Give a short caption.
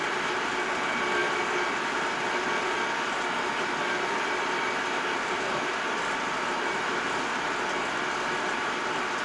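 Inside the cab of a 2020 Yanmar YT333 tractor under way: the engine and drivetrain run at a steady pace. A constant mechanical whine sits over the running noise.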